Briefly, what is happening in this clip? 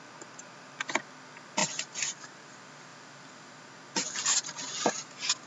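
Handling noise.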